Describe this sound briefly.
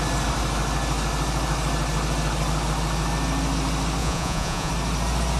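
Chevrolet Corvette Z06's LS6 V8 idling steadily through long-tube ARH headers and the stock mufflers.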